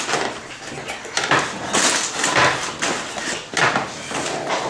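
Plastic baby swing knocking and scraping against a wooden floor as a toddler pushes and crawls under it: a few irregular clatters and rustles, the loudest about two and a half seconds in.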